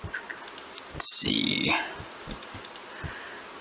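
Several faint computer mouse clicks. About a second in there is a brief, louder noise lasting under a second.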